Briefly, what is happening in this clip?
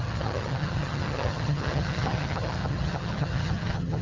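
Wind buffeting the microphone in uneven gusts of low rumble over a steady outdoor hiss.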